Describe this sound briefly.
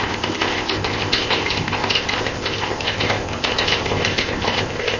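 Lathe cross slide being cranked back and forth by hand: faint, continuous clicking and rattling from the cross-feed screw and handwheel, over a low hum.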